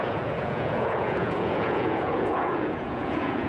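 A pair of BAC 167 Strikemaster jets flying overhead, giving the loud, steady noise of their single Rolls-Royce Viper turbojet engines.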